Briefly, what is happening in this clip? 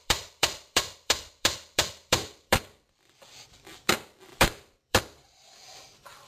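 Claw hammer driving a nail into a wooden skirting board.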